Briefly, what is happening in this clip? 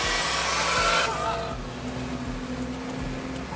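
A VL Commodore's turbocharged RB30 straight-six accelerating hard, heard from inside the cabin.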